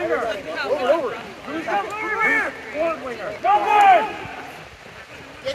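Several voices shouting calls on a rugby pitch, too far off to make out as words. The shouting falls to a lull about a second before the end.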